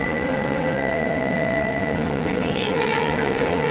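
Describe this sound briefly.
Inside a Bombardier Innovia ART 200 metro car running underground: a steady loud running noise with several steady humming tones.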